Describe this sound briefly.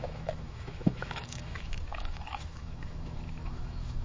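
A Doberman's mouth sounds: short wet clicks of licking and smacking its lips, coming in scattered runs, over a steady low hum.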